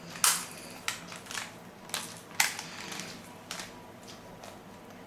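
Plastic Rubik's cube layers being turned by hand: a run of uneven clicks and clacks, the loudest about half a second in and about two and a half seconds in, dying down in the last second or two.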